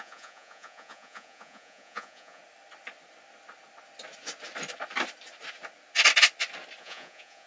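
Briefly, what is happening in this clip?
Small clicks, taps and rustles of hands handling tools and parts on a wooden workbench.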